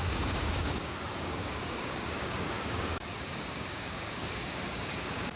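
Rushing water of a waterfall and the Aare river in a narrow rock gorge: a steady, even rush. It drops abruptly in level about half a second in and steps down suddenly twice more later.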